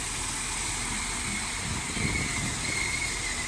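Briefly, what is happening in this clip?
Irish Rail 22000 Class InterCity railcar, a diesel multiple unit, running slowly past along the platform: a steady drone from its underfloor diesel engines.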